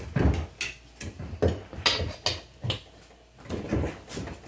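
Hands pushing and working the bead of an old, dry-rotted lawn mower rear tire down off its steel rim: irregular rubbery scuffs and knocks.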